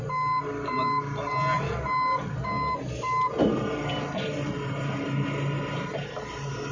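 Reversing warning beeper sounding in short, even beeps about twice a second, stopping about three seconds in, over the low steady running of a diesel machine's engine.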